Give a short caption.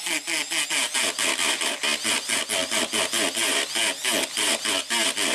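Dremel rotary tool with a small cutting disc grinding through the rivets of a metal circuit-breaker case. The motor's whine drops and recovers in pitch as the disc bites.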